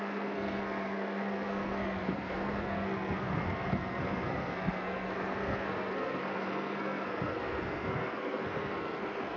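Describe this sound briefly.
Valtra tractor's diesel engine running steadily at low revs, with a steady hum, as it manoeuvres with its front loader lifting a wrapped silage bale.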